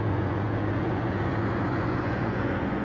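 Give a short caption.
Motor vehicle noise: a steady low engine hum.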